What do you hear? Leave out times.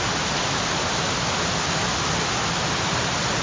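Small waterfall on a stream running steadily: an even rush of water with no breaks or changes.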